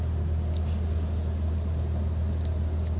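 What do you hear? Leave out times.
Steady low background hum and rumble, unchanging throughout, with a few faint light ticks.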